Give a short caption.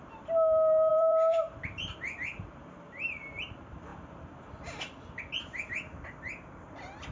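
Rose-ringed parakeets calling.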